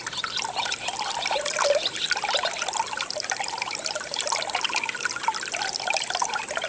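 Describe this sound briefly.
Shallow stream trickling and babbling over stones, with many small bubbling plops in a steady flow.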